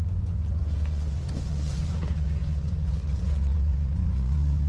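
Engine of an off-road 4x4 running at low revs: a deep, steady rumble.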